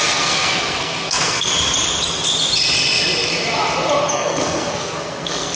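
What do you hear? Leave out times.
Badminton rally.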